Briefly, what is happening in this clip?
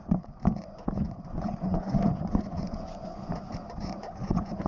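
Mountain bike ridden over a leaf-strewn dirt trail, heard from a camera on the bike or rider: continuous rolling and rattling with frequent knocks over bumps, and wind on the microphone.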